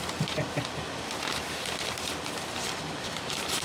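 A large folded paper leaflet being unfolded and handled, giving irregular crisp rustles and crinkles.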